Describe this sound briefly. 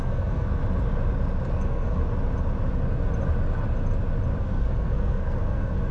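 Volvo VNL 760 semi-truck driving along: a steady loud engine drone and road rumble.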